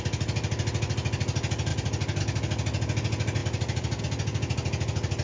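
A boat's engine running steadily, a low drone with a fast, even putter.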